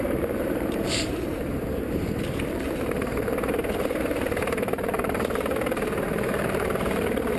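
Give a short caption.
Helicopter flying low overhead, its rotor and engine running steadily with a slowly wavering pitch.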